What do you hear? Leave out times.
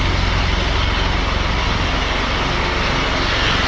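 Helicopter rotor and turbine noise, steady and loud throughout: an Airbus H225 twin-turbine helicopter turning its rotors on the ground, with a Robinson R44 hovering close by.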